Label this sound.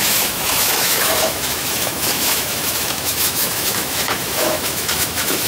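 fabric rustling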